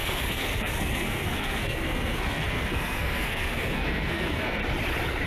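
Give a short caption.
Zongo Falls: a large volume of water pouring over the rock edge close by, a loud, steady rushing noise that does not let up.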